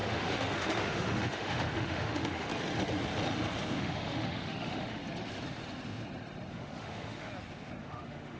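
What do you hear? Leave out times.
Ride-on miniature train locomotive running with a steady low engine drone.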